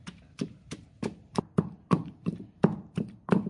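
Wooden pestle pounding onion, garlic and green chilli chutney in a stone mortar, a steady beat of about three strikes a second.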